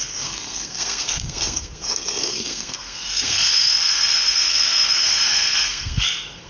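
Masking tape being peeled off a tiled floor beside a freshly siliconed expansion joint, a steady tearing hiss that is most even in the second half, with a few dull thumps.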